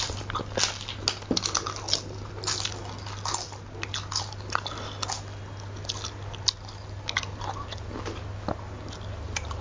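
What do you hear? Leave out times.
Two people chewing and biting mouthfuls of rice and fish, with many quick sharp mouth clicks over a steady low hum.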